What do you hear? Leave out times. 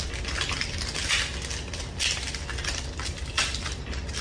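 A Panini Prizm trading-card pack's foil wrapper being handled and torn open, with a run of sharp crinkles and crackles.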